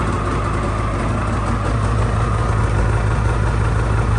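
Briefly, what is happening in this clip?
2021 Polaris Indy VR1 850 snowmobile's two-stroke twin engine running steadily through a newly fitted GGB trail can exhaust.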